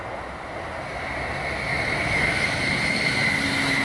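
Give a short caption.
JR East E657 series electric train passing at speed.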